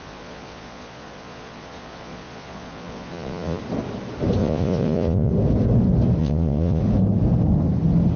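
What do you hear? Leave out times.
Steady rain on surfaces.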